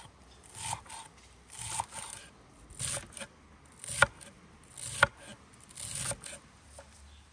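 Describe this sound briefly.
Large kitchen knife slicing through a bunch of fresh dill and parsley on a wooden cutting board.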